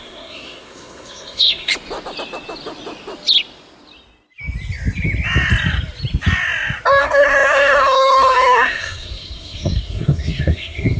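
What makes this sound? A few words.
horse, chicken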